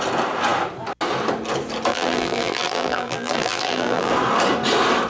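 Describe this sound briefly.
Tabletop rod hockey game in play: an irregular, continuous clatter of the players' rods turning and sliding, with sharp clicks and knocks of the puck against the figures and boards.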